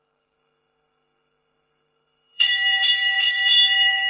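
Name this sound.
bell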